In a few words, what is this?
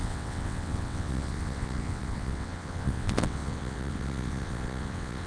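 traffic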